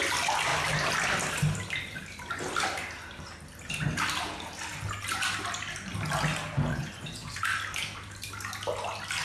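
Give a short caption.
Bathwater splashing and sloshing in a full bathtub as a clothed person moves around in it, in irregular bursts.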